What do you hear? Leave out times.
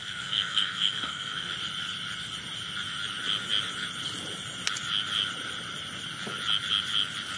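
A chorus of frogs calling steadily.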